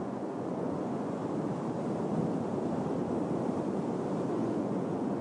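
Ocean surf: a steady, continuous wash of breaking waves, growing a little louder about one and a half seconds in.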